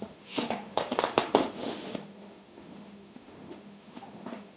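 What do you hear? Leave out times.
Plastic drawer-organizer dividers and their packaging being handled.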